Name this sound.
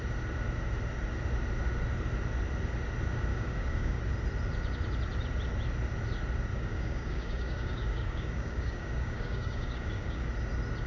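machine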